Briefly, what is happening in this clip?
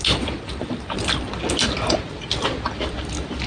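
Close-miked eating sounds of a person chewing handfuls of rice and hilsa fish curry.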